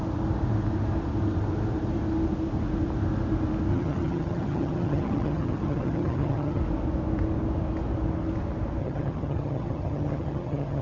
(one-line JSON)
{"title": "Anderlecht, Belgium - Verheydenstr walk5 gravel path leading to Jacque Brel metro", "date": "2016-10-15 15:27:00", "description": "This part of Verheydenstr has been made into a crunchy gravel path with lines of trees. A boy is frustrated by his dog refusing to give up the ball to throw again. Traffic gets louder nearer the Metro station.", "latitude": "50.85", "longitude": "4.32", "altitude": "37", "timezone": "Europe/Brussels"}